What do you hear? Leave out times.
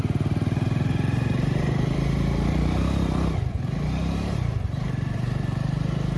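Motorcycle engine running loud and steady while riding.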